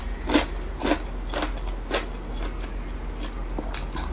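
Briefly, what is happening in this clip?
A person chewing food close to the microphone, with many short wet mouth clicks and smacks.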